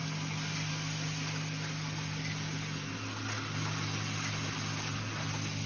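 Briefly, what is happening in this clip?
Automatic lotion pump assembly machine running: a steady low mechanical hum, part of which cuts out briefly several times, over a hiss of compressed air and light clicking from its pneumatic actuators.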